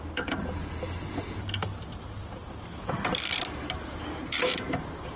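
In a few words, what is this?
ratchet wrench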